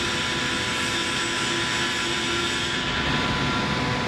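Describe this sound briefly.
Machinery of a CNC plasma cutting line running.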